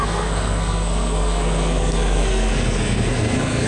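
Small motor scooter's engine running as it approaches, growing louder near the end.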